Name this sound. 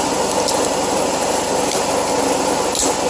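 lathe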